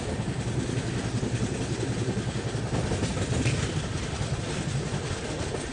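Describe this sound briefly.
Konark Express coaches running on the track as the train pulls out of a station, heard from the open coach door: wheels clacking over rail joints with a steady rumble. The noise grows louder as the train picks up speed.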